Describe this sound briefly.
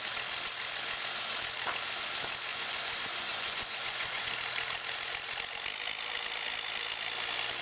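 New Holland tractor engine running, heard from the cab while driving through a young maize field.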